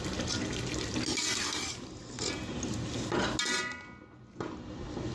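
Metal slotted spoon stirring and scraping through chicken and vegetables in a steel pot, clinking against the pot over a light sizzle. One clink rings out about three and a half seconds in.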